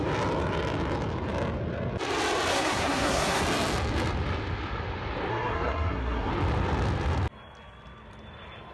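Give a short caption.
Loud jet noise from fighter jets flying past, the first an F-35 making a low pass.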